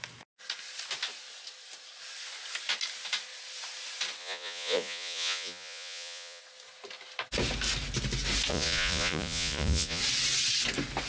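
Wooden engine-room access door on a sailboat being handled and fitted back into its bulkhead opening. There are light clicks and taps at first, then from about halfway louder rubbing and scraping of wood, with a few knocks as the panel goes into place.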